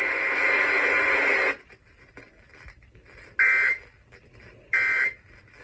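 Broadcast audio through a small weather radio's speaker. Noisy radio sound cuts off sharply about two seconds in. Then come two short, buzzy two-tone data bursts a little over a second apart: the Emergency Alert System's end-of-message code, closing the alert.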